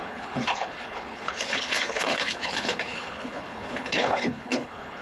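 Scattered knocks, clicks and rustling of wiring and small parts being handled on a boat's deck, with the loudest knock about four seconds in.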